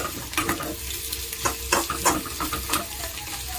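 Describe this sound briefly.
Steel spoon stirring egg curry in a kadai, with irregular scrapes and clinks against the pan over a faint sizzle of hot oil.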